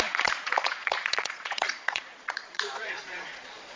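A few people clapping by hand, irregular claps several times a second that stop about two seconds in, followed by faint voices.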